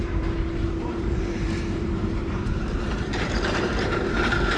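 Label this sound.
machine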